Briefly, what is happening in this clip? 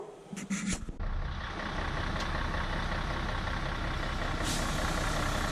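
A dog barks a few times.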